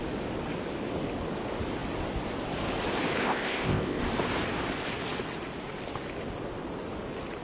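Shallow beach surf washing and foaming around the shins, with wind buffeting the microphone. The wash swells about three seconds in and eases off toward the end.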